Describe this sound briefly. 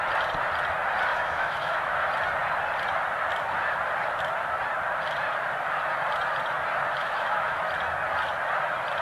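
Thousands of snow geese honking together as the flock lifts off the water: a dense, unbroken din of overlapping calls with no single voice standing out.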